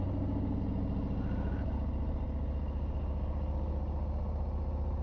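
Harley-Davidson Street Bob's Milwaukee-Eight 114 V-twin with an aftermarket exhaust, running steadily at low speed with an even, deep pulse. The exhaust note echoes off the concrete bridge walls.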